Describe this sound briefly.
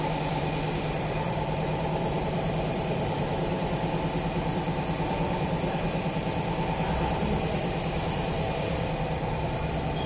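Automatic paper core cutting machine running, a steady electric motor hum.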